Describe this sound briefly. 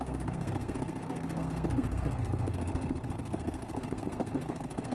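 Treadle-driven straight-stitch sewing machine running steadily, its needle stitching machine embroidery through hooped cloth with a rapid, even clatter of stitches.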